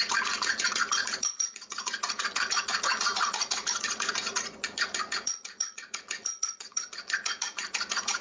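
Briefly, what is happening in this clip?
An egg and a little water being beaten with a fork in a small bowl for an egg wash.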